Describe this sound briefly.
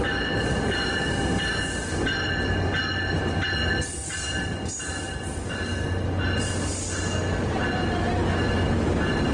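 Tri-Rail double-deck commuter train pulling into the station and slowing: a steady engine rumble and the noise of wheels on rail as the coaches roll by, with brief high squeals as it brakes.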